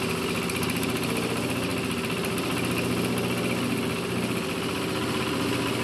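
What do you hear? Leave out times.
A powered coconut husk stripping machine running steadily as whole coconuts are pushed into it to tear off the husk.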